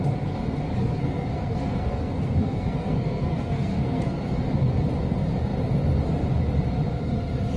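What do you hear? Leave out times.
Inside a Kawasaki Nippon Sharyo C751B metro car running at speed: continuous rumble of wheels on rail with the strong hum and vibration of the traction motors.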